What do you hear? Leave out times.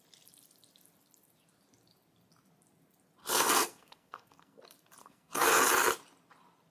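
Ramen noodles slurped loudly in short, sharp bursts, about a dozen in all, some single and some in quick runs of two or three.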